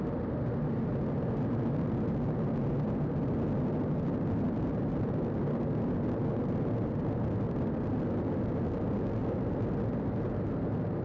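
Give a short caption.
Car-wash air dryer blowers blasting, loud and steady, heard from inside the car.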